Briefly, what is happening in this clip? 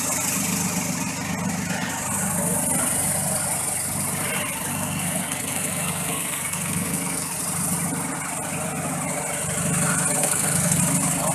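Pepper sorting machine running steadily, its vibrating sieve screens shaking peppercorns across the metal mesh.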